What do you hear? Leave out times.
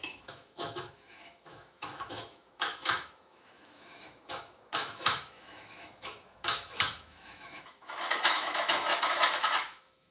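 Hand tap turned by a tap handle, cutting quarter-inch NPT threads into a drilled oil cooler block-off plate held in a bench vise: a run of short scraping and clicking strokes.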